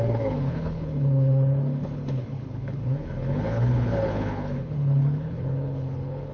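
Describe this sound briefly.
Nissan 4x4's engine pulling in low gear as the vehicle crawls up a trench with its differential lockers engaged.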